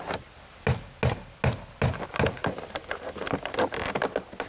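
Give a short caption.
Claw hammer driving nails into vinyl J-channel and siding.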